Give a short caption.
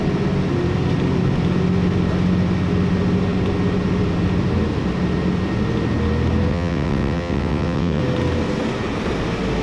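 Articulated city bus's engine and drivetrain running, heard from inside the passenger cabin.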